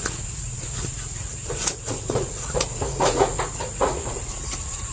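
Several short, sharp knocks and clatters of a knife against coconut shell halves as copra meat is pried out, over a steady low hum and an even high-pitched drone.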